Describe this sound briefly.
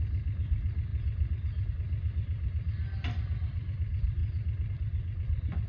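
Side-by-side utility vehicle's engine idling with a steady low rumble.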